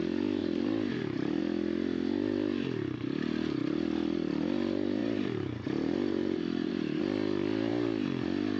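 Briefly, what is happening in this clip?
Apollo pit bike with a swapped-in 150cc engine, climbing a steep rocky trail under load.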